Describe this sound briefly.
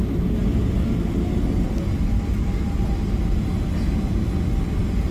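Boeing 737-700 cabin while taxiing, its CFM56-7B turbofan engines at taxi idle: a steady low rumble with a hiss over it.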